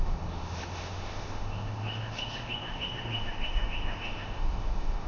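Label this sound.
bird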